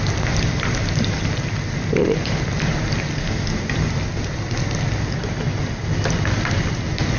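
Aloo suji (potato and semolina) squares deep-frying in hot oil: a steady sizzle with many small crackling pops.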